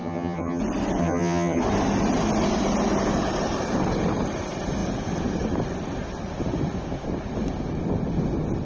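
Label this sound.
motor grader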